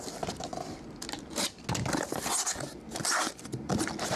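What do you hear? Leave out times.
A cardboard shipping case being cut open and unpacked: tape sliced and torn, flaps pulled back, and hobby boxes scraped against the cardboard as they are handled, in irregular rustling and scraping strokes.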